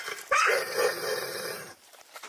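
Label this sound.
dog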